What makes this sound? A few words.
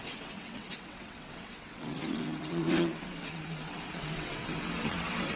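vehicle engine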